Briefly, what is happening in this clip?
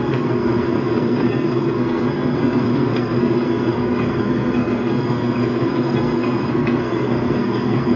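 Logan metal lathe running steadily at constant speed while a centre drill held in the tailstock is fed by hand into the spinning workpiece.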